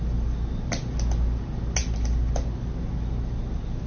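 A few sharp clicks and snaps of a small cardboard retail box being pried open by hand, the loudest about two seconds in, over a steady low hum.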